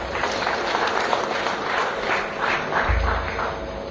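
Audience applauding, fairly faint, thinning out near the end.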